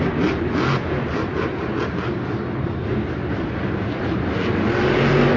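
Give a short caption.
Grave Digger monster truck's supercharged methanol big-block engine revving up and dropping back again and again as the truck is thrown around.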